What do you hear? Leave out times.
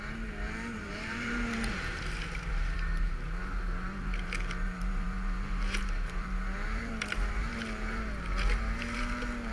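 Snowmobile engine under load in deep powder, revving up and down over and over.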